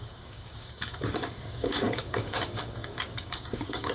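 Hard plastic clicks and taps from a small LEGO brick model being handled and turned in the fingers, irregular, starting about a second in.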